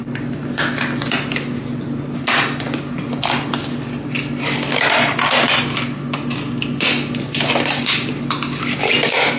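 Hands stretching a latex balloon over a small block: about a dozen irregular rubbing and snapping noises of the latex.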